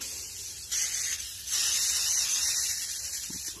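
WD-40 aerosol can spraying with a steady hiss, stronger from about two seconds in and stopping just before the end: the can, repressurised with compressed air, sprays again.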